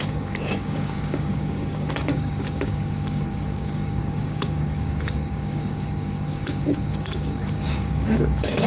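A few small, sharp clicks and taps of a soldering iron and tools against a power-supply circuit board, spaced about a second or more apart, over a steady low background hum.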